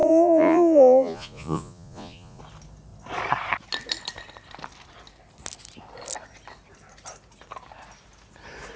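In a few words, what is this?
dog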